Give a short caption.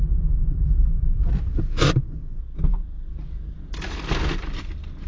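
Low road and engine rumble inside a car's cabin.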